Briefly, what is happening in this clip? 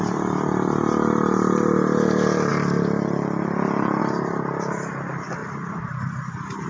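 A motor vehicle passing on the road.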